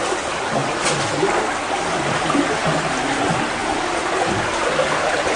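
Soft, steady rushing outdoor ambience, an even hiss with no single event standing out.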